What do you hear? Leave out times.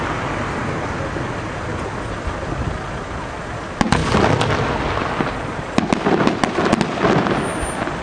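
Fireworks display.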